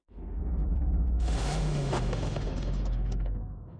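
A car's loud low rumble of engine and road noise, starting suddenly just after the start, with a rushing hiss that swells in the middle like a vehicle passing and fades near the end.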